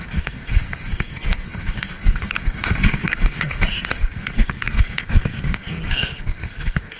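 A runner's footfalls on grass, picked up by a chest-mounted GoPro: irregular low thumps several times a second, with sharp clicks and rustles over them.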